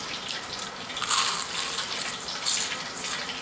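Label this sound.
chewing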